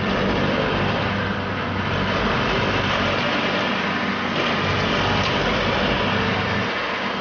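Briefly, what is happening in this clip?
Vermeer tracked stump grinder running at working speed, its cutter wheel chewing down a tree stump. A steady engine hum under a wide, rough grinding noise that swells and eases a little as the wheel bites.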